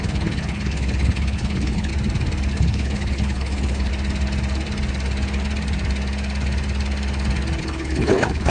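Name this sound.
excavator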